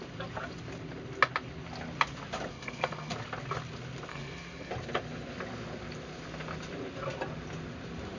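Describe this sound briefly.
Pan of baked beans bubbling on the stove, with irregular pops and plops.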